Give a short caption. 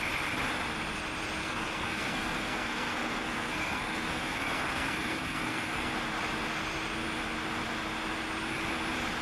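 Jet ski engine running at a steady cruise, with a constant rush of water.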